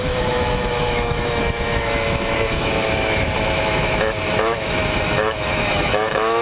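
Peugeot 103 moped's Metrakit 70cc two-stroke engine pulling hard at high revs on a test ride, its pitch held nearly constant by the variator. A little past the middle the revs waver and dip briefly, then the engine comes back up and holds a strong, steady note near the end.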